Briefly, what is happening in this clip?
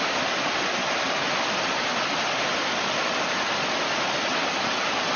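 Water of a forest stream rushing steadily, an even unbroken rush with no change in level.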